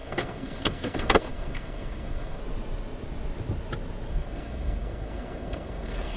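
Ford F-150 pickup crawling slowly on a rough bush trail, heard from inside the cab: a steady low rumble of engine and tyres, with a few scattered knocks and clatters.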